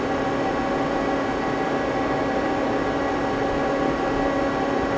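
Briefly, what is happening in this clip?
Steady hum and hiss of running machinery with a few constant whining tones. It does not change throughout, and no cutting is heard.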